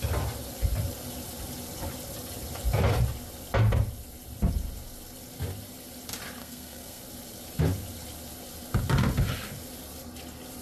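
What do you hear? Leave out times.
Kitchen tap running steadily into a stainless steel sink full of freshly caught fish.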